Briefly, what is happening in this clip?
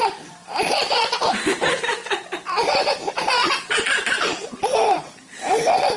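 A baby laughing hard in about four bouts of belly laughter, with short breaths between them.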